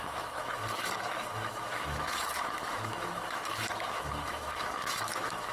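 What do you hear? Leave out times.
Dishwasher wash cycle heard from inside the tub.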